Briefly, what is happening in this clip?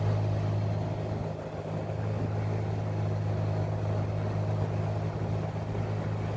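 Motor of a small aluminium boat running steadily under way, its engine note shifting slightly in pitch a couple of times.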